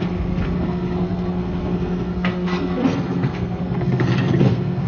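Chairlift bottom-station machinery running with a steady hum. A few clicks come about halfway through, and a louder rattle and clatter comes near the end as a chair passes round the bull wheel.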